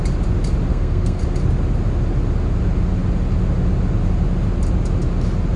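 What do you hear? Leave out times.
Steady low drone of a ship's engines, even and unbroken, with a few faint light clicks over it.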